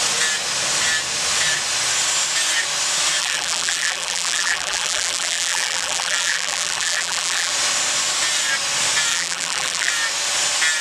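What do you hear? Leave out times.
Electric angle grinder running steadily, its disc grinding a small block of monkeypod wood: a continuous loud hiss over the motor's whine.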